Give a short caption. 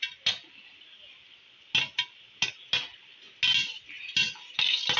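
Popcorn kernels popping in hot oil inside a covered steel pan with a glass lid.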